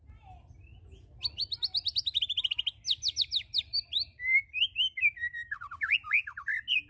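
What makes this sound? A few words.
songbird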